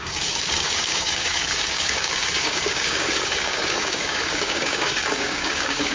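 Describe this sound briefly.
Irregular splashes and knocks as water is tipped out of a plastic basin.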